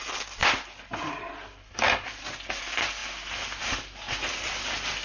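Handling of a parcel's contents: rustling packaging with three sharp knocks in the first three seconds, as objects are picked up and set down.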